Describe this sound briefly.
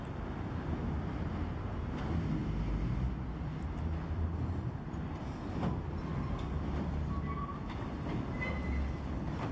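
R62A subway train on the NYC 1 line running along elevated steel track and passing close by, with a steady rumble.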